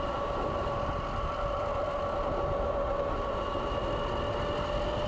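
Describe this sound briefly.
The electric drive of a Kawasaki KLX converted to electric power whines steadily while riding. Its pitch climbs slowly as the bike gathers speed, over a steady rush of wind and road noise.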